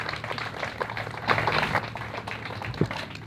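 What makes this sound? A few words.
applause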